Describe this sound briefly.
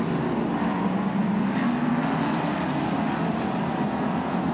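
A pack of BriSCA F1 stock cars racing, their V8 engines running together in a constant loud din that rises and falls in pitch as the cars accelerate and lift off.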